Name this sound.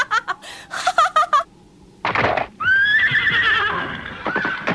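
horse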